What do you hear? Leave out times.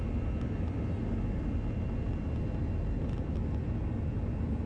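Airbus A321-211 jet engines (CFM56) at takeoff thrust, heard inside the cabin from a window seat over the wing, together with the rumble of the takeoff roll.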